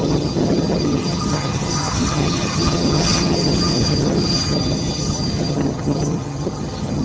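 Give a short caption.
Aircraft passing low overhead on approach.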